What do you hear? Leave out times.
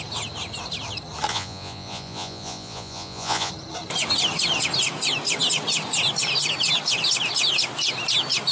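Nestling birds begging.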